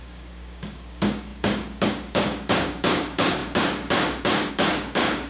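A hammer striking a quick, even run of about a dozen blows, roughly three a second, fastening the pulled linen canvas to the wooden stretcher bar.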